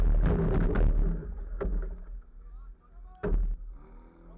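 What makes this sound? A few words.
fire pump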